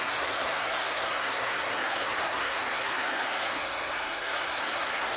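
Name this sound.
ocean waves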